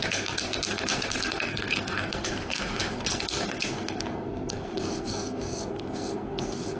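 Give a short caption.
An aerosol can of copper weld-through primer shaken hard.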